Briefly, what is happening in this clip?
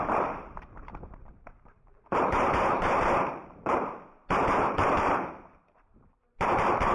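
CZ 75 Shadow pistol fired in quick pairs and short fast strings of shots.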